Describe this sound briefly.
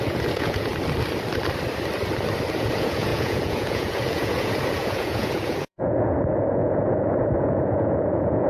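Steady rush of a large waterfall and its flooded river, a continuous dense noise of churning water.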